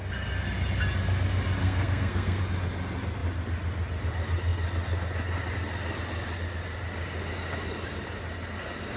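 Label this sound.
passenger train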